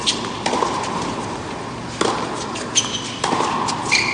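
Tennis rally on an indoor hard court: a tennis ball struck by rackets and bouncing on the court, a sharp pop every second or so, each echoing briefly in the hall. The loudest hit comes about three and a half seconds in.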